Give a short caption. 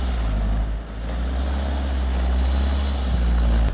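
UAZ Patriot SUV's engine pulling hard under load as it churns through deep snow, with its wheels spinning and throwing snow.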